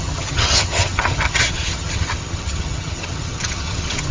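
Paper pages of a handmade art journal rustling as they are turned and handled, with a few brief rustles about a second in and again near the end.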